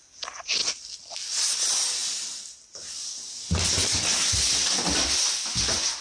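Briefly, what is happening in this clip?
Handling noise and footsteps of someone moving about a small, bare room.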